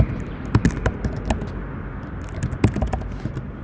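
Typing on a computer keyboard: irregular keystroke clicks, several in quick runs, as a word is keyed into a search box.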